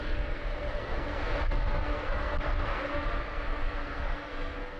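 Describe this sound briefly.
Jet airliner engines running with a steady whooshing drone and a couple of held tones.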